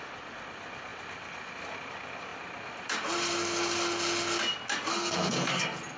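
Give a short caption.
Electric winch motor of a mini roof crane running in two short bursts with a steady hum, each starting abruptly, the first with a sharp clunk. It runs while lowering a hanging cart.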